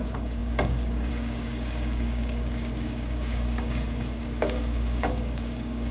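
Potato pancake batter sizzling in hot oil in a nonstick frying pan as it is spooned in and pressed flat, with a metal spoon clinking and tapping against the pan a few times. The sizzle is the batter starting to fry.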